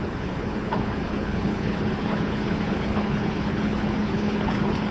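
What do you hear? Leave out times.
Tigercat 234 knuckleboom log loader's diesel engine running steadily under work.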